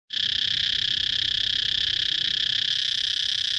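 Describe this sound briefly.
Periodical cicada call.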